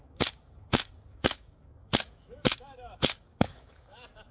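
Airsoft pistol firing seven sharp shots at a steady pace of about two a second, with a person's short cries between the later shots.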